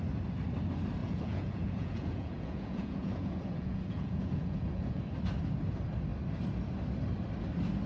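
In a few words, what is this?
freight train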